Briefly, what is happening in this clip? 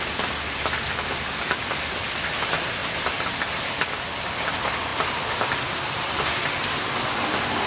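Rain falling steadily: a constant hiss that swells a few times.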